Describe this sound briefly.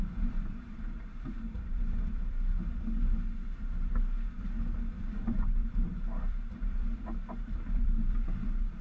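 Steady rush of water along the hulls of a Stiletto 27 catamaran sailing at about 9 to 11 knots, with a low rumble and small scattered splashes.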